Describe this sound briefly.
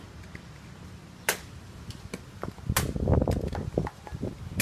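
Katana cuts through foam pool-noodle targets.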